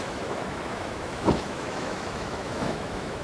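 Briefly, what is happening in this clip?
Quad Yamaha 300 outboard engines droning as a center-console boat runs through rough waves.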